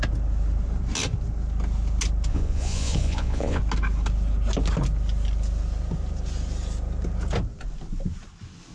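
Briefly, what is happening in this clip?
Cabin sound of a Nissan Navara's 2.5-litre four-cylinder diesel running at low speed, with scattered clicks and knocks from the cabin.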